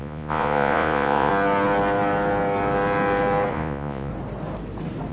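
Ship's horn sounding one steady blast of about three seconds, over a constant low rumble of harbour ambience.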